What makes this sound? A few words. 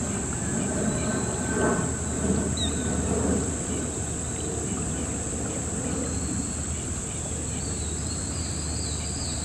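insects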